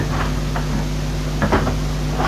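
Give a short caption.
Irregular soft clicks and rustles of cloth moving close to the microphone, over a steady low electrical hum.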